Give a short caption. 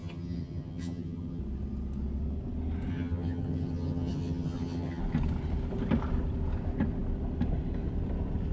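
Ford pickup truck's engine running and the truck rolling slowly off, heard inside the cab.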